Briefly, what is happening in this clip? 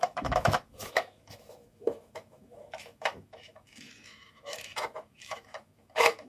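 Hard plastic toy parts being handled: irregular small clicks and taps.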